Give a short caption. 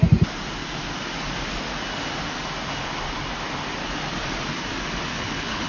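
Vehicle engine running at low revs with a fast, even pulsing beat that grows louder, as it labours up a steep hill.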